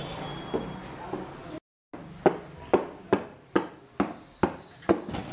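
A small hand patting a cardboard board-game box, giving sharp hollow knocks about twice a second from about two seconds in.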